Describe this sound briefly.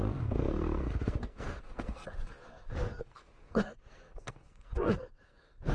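Yamaha YZ250F four-stroke single-cylinder dirt bike engine, heard through a helmet-mounted mic, revving up and down under load on a hill climb.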